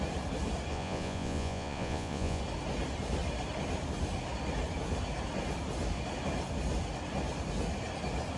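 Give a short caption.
Long freight train of container-carrying flat wagons rolling past close by: a steady, loud rumble of steel wheels on the rails, with a thin steady high-pitched wheel squeal over it.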